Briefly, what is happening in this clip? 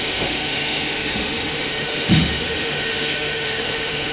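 Steady machine hum of a wood-door CNC production line running.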